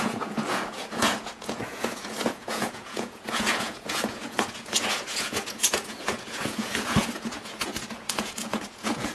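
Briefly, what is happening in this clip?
Hands pressing and rubbing a soft foam mask shell along its joined seam, giving a dense, irregular stream of scratchy rubbing and small clicks. The seam is being pressed down firmly to set the joint.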